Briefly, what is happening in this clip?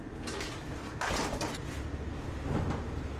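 Kitchen clatter: scattered knocks and clanks of utensils and containers.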